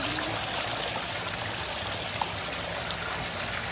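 Steady splashing and running water in a koi pond, the surface churned by a crowd of feeding koi.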